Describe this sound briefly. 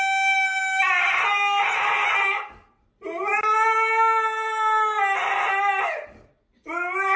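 Husky howling.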